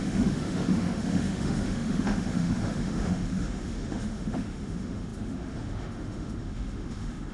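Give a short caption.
Tram passing close by.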